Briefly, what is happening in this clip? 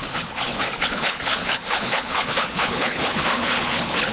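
Soviet L-class steam locomotive working a passenger train past at close range.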